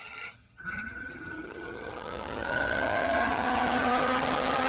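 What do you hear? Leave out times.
Electric radiator cooling fan switched on and spinning up.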